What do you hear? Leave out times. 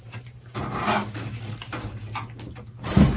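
Scattered sharp clicks and knocks of gloved hands handling cable connectors, plastic parts and a screwdriver inside a steel desktop PC chassis.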